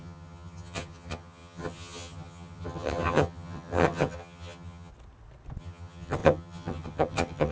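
Plastic duck decoys being handled and set out from a canoe: scattered light knocks and clatters as decoys and their anchor lines bump against the hull and the gear bag, in a few quick runs.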